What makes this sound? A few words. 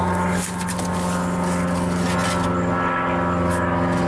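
motor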